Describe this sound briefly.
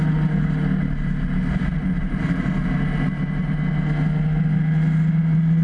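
Motorcycle engine droning at a steady freeway cruising speed, heard from on the bike.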